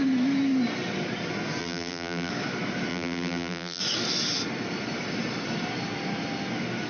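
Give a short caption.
Automatic car wash machinery running with a steady rumble.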